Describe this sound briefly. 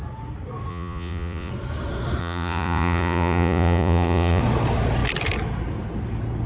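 A car passing by.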